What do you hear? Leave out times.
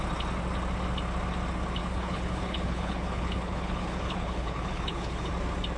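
Semi truck's diesel engine running at low speed, heard from inside the cab while the rig is manoeuvred back into a trailer slot, with a steady, evenly spaced ticking throughout.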